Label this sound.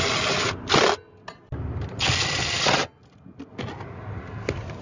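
handling noise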